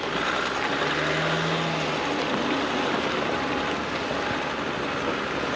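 Jeep Wrangler driving slowly along a rough dirt and stone two-track, heard from outside the body near the front wheel: the engine running under the noise of the tyres on the track. It gets a little louder about half a second in.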